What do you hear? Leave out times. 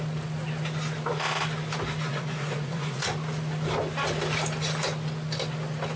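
Light clicks, taps and a short scrape from a printed card sheet and a clear plastic ruler being handled on a work table.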